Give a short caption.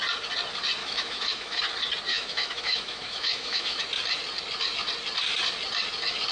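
A spoon stirring in a bowl, ticking and scraping against its side in a quick, even rhythm.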